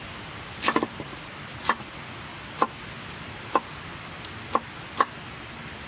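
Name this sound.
knife chopping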